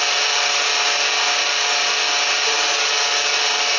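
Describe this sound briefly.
Milling machine spindle running steadily with a whine, while a 1/16-inch end mill takes light cleanup cuts along the walls of a cast pocket.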